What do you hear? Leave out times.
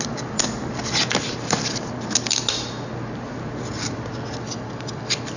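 Hockey cards being handled and flipped through, with scattered light snaps and clicks.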